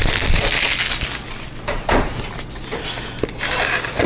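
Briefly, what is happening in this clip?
Small cardboard box and its wrapping being torn open by hand.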